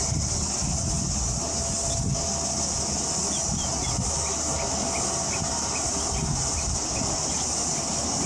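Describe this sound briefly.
Steady high-pitched drone of an insect chorus, with scattered short chirps and irregular low thumps of wind on the microphone.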